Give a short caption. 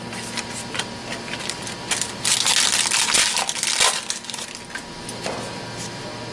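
A baseball card pack wrapper being torn open and crinkled, with light clicks of cards being handled.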